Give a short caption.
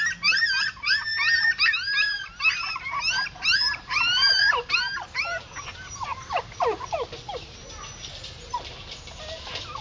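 Young puppies whimpering and squealing.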